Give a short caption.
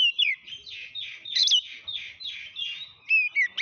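Oriental magpie-robin singing.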